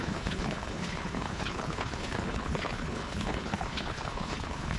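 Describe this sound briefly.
Heavy rain falling steadily, with the sharp taps of individual drops striking close by.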